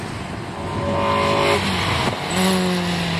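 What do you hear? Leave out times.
Track cars driven hard past one after another, including a new BMW M3 and a McLaren supercar. Engine notes climb and drop in pitch through repeated gear changes, peaking as each car goes by.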